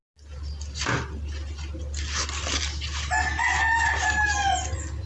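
A rooster crowing once, starting a little past the middle: a held call of nearly two seconds that drops in pitch at its end. Before it, about a second in, comes a single sharp knock, the loudest moment.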